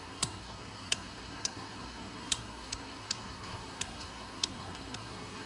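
Light, sharp metal clicks at uneven intervals, about one or two a second, as small machined metal parts are handled and fitted together, over a steady low hum.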